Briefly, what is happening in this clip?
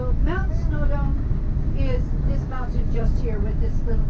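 Steady low rumble of a moving tour coach's engine and road noise, heard from inside the passenger cabin.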